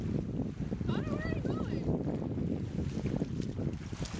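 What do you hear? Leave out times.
Wind buffeting the microphone at the shoreline, a loud, steady low rumble over the sound of small waves washing on the beach.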